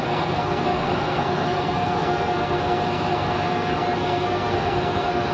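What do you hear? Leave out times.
Scania L94UB Wright Solar single-deck bus, heard from inside the passenger saloon while on the move. Its nine-litre five-cylinder diesel drones steadily over road and tyre noise, with a steady whine running through it.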